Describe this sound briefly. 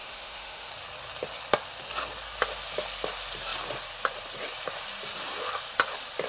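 Spices frying in hot oil in a metal karahi, with a metal ladle stirring and knocking against the pan in sharp clicks.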